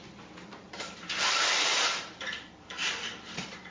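Window blinds being pulled open: one long, loud rushing pull about a second in, followed by three shorter ones.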